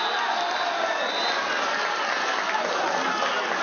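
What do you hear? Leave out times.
A small crowd of football spectators and players shouting and calling out over one another at the final whistle.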